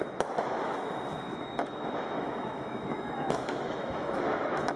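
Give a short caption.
Many fireworks and firecrackers going off at once: a dense, continuous crackle and rumble of bangs.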